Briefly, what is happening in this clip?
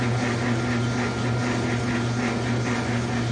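Samsung dryer's motor starting abruptly and running with a loud, steady electrical hum over its running noise, in air-fluff mode with no heat. The motor is drawing far too much current, as much as 30 amps on L1 against a normal 3–5 amps: the sign of a failing dryer motor.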